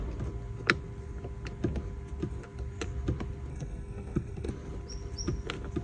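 Scattered light clicks and knocks of hand tools and plastic car interior trim being handled while a center console is screwed back in, with a sharper click about half a second in and another near the end.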